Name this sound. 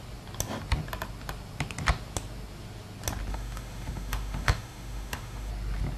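computer keyboard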